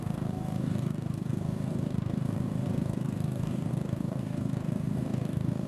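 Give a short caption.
Two garden tractor engines, a Gilson 11 hp and a Turf Trac 10/38 10 hp, running together at a steady throttle, their two engine notes drifting slightly against each other.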